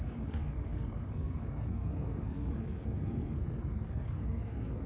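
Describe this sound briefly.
Crickets trilling steadily at night, one continuous high-pitched note that never breaks, over a low background rumble.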